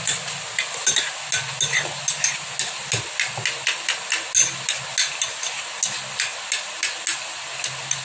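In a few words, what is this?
spoon and bowl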